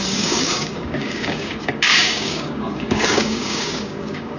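Dry rice being scooped and poured into a bowl in several short hissing rushes. The loudest pour comes about two seconds in.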